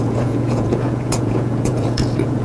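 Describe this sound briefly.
A man chewing a mouthful of spicy flame-grilled squid close to the microphone: soft wet chewing with many small sharp clicks. A steady low hum runs underneath.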